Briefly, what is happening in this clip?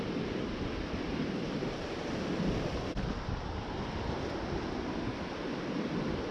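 Shallow surf washing and churning close to the microphone, with wind buffeting it.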